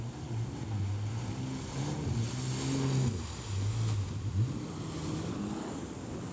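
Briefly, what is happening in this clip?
Jet ski engine running close by.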